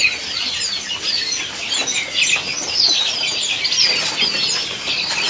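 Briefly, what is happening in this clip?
Many caged songbirds chirping together: a dense, overlapping chorus of short, high, falling chirps.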